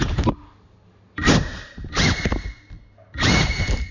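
Small FPV racing drone crashing: its frame and propellers knock against a wooden chair leg and hit a tiled floor. There is a quick cluster of knocks, then three more thumps about a second apart, with a faint steady high whine between them.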